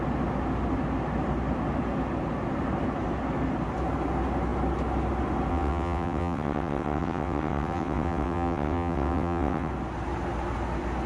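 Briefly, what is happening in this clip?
Steady cabin noise of a Boeing 757 airliner in cruise: a constant rush of airflow over a low engine hum, its tone shifting slightly a few times.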